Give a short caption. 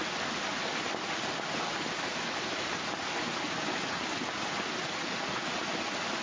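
Steady rush of water gushing from open pipe outlets and sprinkler jets splashing into water-filled concrete fish tanks and their channel.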